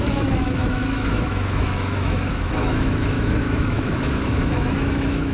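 BMW G 310 GS motorcycle's single-cylinder engine running steadily at low speed while riding a dirt track.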